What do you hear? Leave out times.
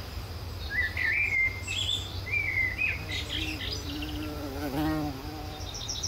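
Several wild songbirds singing in short, scattered phrases and quick trills over a steady low rumble.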